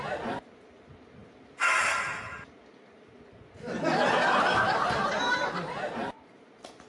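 Laughter in three bursts, each cut off abruptly. The longest runs from about four to nearly six and a half seconds in.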